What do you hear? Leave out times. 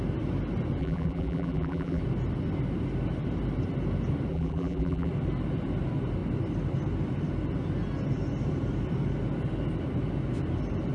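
Steady cabin noise inside a Boeing 737-900 in flight: the CFM56 engines' hum and the rush of airflow, heaviest in the low range, with a few faint steady tones above it.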